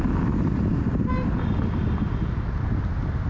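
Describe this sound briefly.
Steady rumble of wind and road noise from a car driving through city traffic.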